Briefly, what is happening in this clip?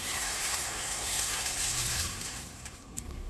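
Water poured into a hot stainless steel pan of browning chicken balls and onions in oil, sizzling and hissing at once.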